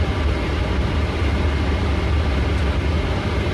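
Steady cabin rumble of a Boeing 777 taxiing in at idle power, heaviest in the low end and unchanging, with a faint steady whine on top.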